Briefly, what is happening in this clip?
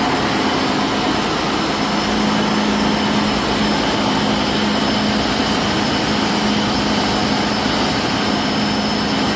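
Twin Mitsubishi S6U marine diesel engines running steadily on a test run after maintenance, filling the engine room with dense, loud mechanical noise.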